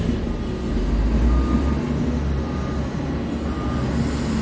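Heavy mining truck's engine running with its reversing alarm beeping faintly about once a second, over a steady rush of noise.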